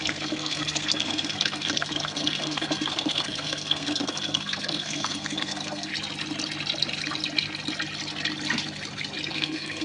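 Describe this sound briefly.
Water running and trickling steadily, as in a recirculating PVC hydroponic tower, with a steady low hum underneath.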